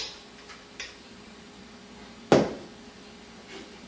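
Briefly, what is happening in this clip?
Kitchen utensils knocking against a metal mixing bowl and pan: a few scattered clicks and knocks.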